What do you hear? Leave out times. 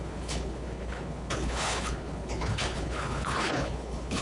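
Pine boards being shifted and lined up by hand on a workbench: a few light knocks and scrapes of wood on wood.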